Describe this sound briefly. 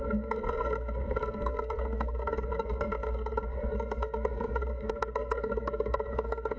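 A tank's engine running steadily, heard from a camera mounted on its turret, with a constant low rumble and a dense rattling clatter over it.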